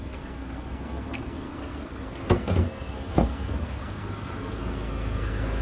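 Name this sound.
vehicle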